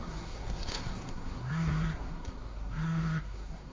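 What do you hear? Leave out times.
Mobile phone vibrating with an incoming call.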